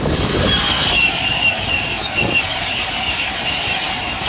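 High-speed passenger train passing close at speed: a steady rush of wheels on rail and air, with a thin whine that falls slowly in pitch over the first few seconds.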